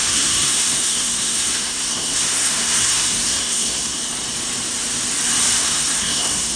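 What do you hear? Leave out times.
Probat G75 drum coffee roaster running: a steady rush of air from its fans with a constant low hum.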